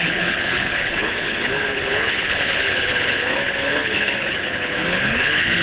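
Snowmobile engines running and revving, their pitch wavering slowly up and down over a steady hiss.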